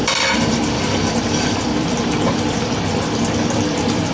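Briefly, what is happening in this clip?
Fish curry simmering in a covered clay pot, a steady bubbling hiss.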